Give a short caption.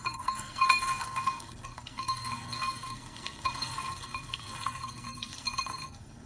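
Chopped pecans poured into a small glass bowl: a faint patter of many small pieces hitting the glass, with the bowl ringing.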